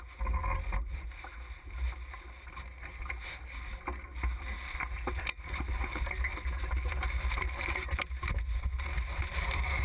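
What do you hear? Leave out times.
Wind rumbling on the microphone of a camera mounted on a sailing dinghy's mast, over water noise, with scattered sharp knocks from the boat's rigging and hull.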